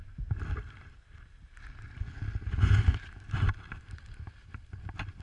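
Low, uneven rumble and buffeting on a pole-mounted GoPro's microphone while skiing downhill through soft snow, loudest about two and a half seconds in, with faint ticks and knocks from handling the pole.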